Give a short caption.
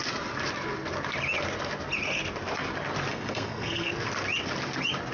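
Baladi ducklings about three weeks old peeping faintly, with short rising peeps scattered at irregular intervals.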